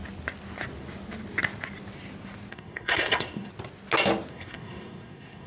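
Small plastic keypad phone being handled as its back cover is opened: faint ticks of fingers on plastic, and two sharp snaps about three and four seconds in.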